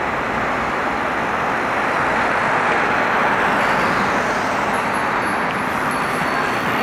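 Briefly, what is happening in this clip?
Rush-hour road traffic.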